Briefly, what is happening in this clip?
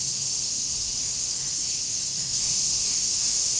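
Steady insect chorus, an even high-pitched buzz that holds without a break, with a faint low hum underneath.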